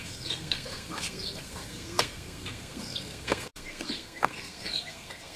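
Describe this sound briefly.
Chickens peeping.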